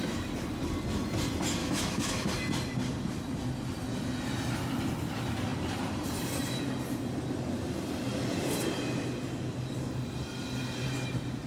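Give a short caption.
Union Pacific double-stack container train cars rolling past close by, with a steady rumble and wheels clattering over the rail joints.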